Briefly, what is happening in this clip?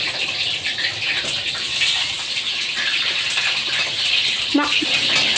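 Heavy rain falling on a corrugated metal roof: a steady hiss dotted with many small ticks of drops.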